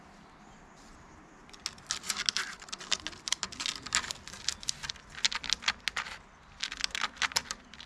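Cat scratching its claws on a wooden pillar: rapid rasping scrapes in bursts, starting about one and a half seconds in.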